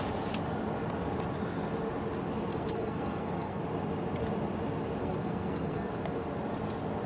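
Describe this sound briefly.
Steady road and engine noise of a car driving at highway speed, heard from inside the cabin, with a faint steady hum and a few light clicks.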